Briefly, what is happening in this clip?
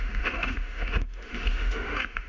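Wind rumbling on an action camera's microphone, with water rushing and splashing around the camera as it rides a surfboard through white water.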